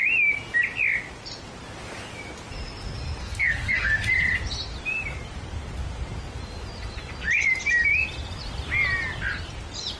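A songbird singing in three short phrases of clear whistled, gliding notes a few seconds apart, with fainter high twittering between them.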